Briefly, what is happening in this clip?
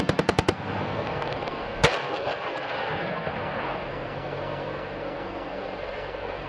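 Boeing AH-64 Apache attack helicopter's rotor noise, broken by two long bursts of very rapid fire from its 30mm chain gun.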